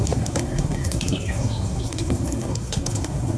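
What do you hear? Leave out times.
Fire-pit fire crackling over a steady low rumble, with scattered sharp pops.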